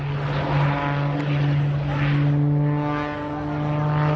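Single-engine propeller aerobatic biplane (the Oracle biplane) droning overhead, its engine and propeller note holding a steady pitch while the loudness swells and eases as it manoeuvres.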